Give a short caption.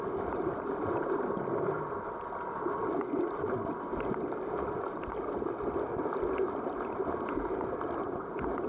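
Underwater sound picked up by a submerged camera: a steady, muffled rush and hum of water with faint scattered clicks.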